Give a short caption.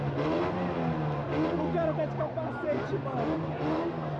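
Car engine revved in repeated blips.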